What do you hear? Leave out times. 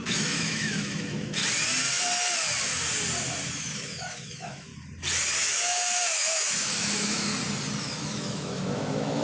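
Handheld electric drill boring into the wooden frame of a table in two runs.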